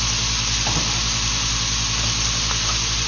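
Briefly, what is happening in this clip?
Filet mignon steaks with butter pats and sliced mushrooms sizzling steadily in a hot cast iron skillet, over a low steady hum.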